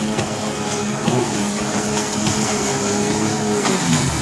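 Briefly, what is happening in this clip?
Jet ski engine running at speed over a steady hiss.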